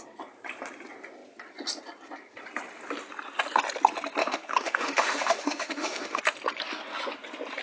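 Pigs eating fruit peels and vegetable scraps: rapid, irregular chewing noises that grow louder and busier about three seconds in.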